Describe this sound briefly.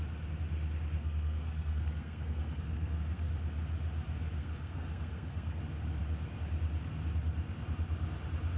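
Lead EMD GP38-2 diesel locomotive and the units behind it working under load as they approach, with a steady low engine rumble.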